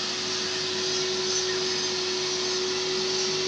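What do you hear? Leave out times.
Kärcher washing vacuum (spray-extraction upholstery cleaner) running steadily, its motor whining over the rush of suction as the nozzle is worked over the sofa fabric.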